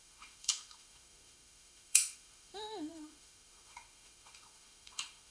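Close-up eating sounds of grilled beef short rib being bitten and chewed: a handful of sharp wet mouth clicks, the loudest about one and a half seconds in, and a short hummed "mm" about two and a half seconds in.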